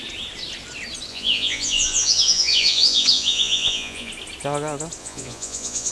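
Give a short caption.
Birds chirping and trilling in quick high notes.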